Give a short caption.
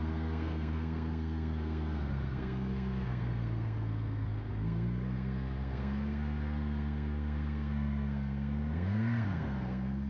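Arctic Cat 1100 Turbo snowmobile's turbocharged three-cylinder four-stroke engine running at steady trail speed.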